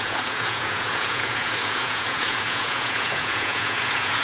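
Chicken, pepper, onion and tomato filling sizzling steadily in a frying pan, with a spoonful of tomato paste frying out in it, and a faint tap of the wooden spoon about two and a half seconds in.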